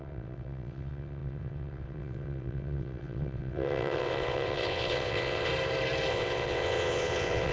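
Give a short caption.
CSX diesel locomotive's horn sounding as the passenger train approaches.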